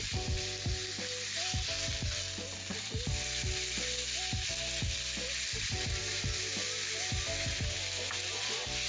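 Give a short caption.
Sliced pork frying in hot oil in a nonstick pan, sizzling steadily, while a wooden spatula stirs it with frequent light knocks and scrapes against the pan.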